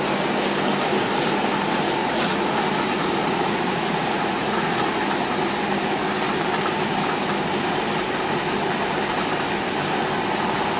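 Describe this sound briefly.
Steady bubbling and hum of an aquarium's air pump and sponge filter, air rising through the water.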